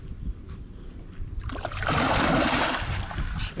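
A large hooked fish thrashing at the surface during the fight: a single splash of churning water about two seconds in, lasting a second and a half.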